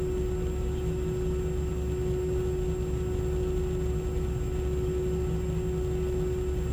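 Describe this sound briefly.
Airbus A319-100's turbofan engines heard from inside the cabin during the climb after take-off: a loud, steady roar with one steady tone over a deep rumble.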